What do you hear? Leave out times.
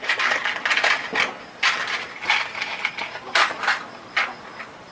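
A matchbox being handled and a match struck.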